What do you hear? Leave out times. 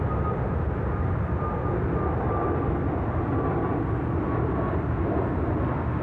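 Jet engines of a JetBlue Airbus A320-family airliner at takeoff thrust as it climbs away after departure: a steady low rumble with a faint whine that slowly falls in pitch.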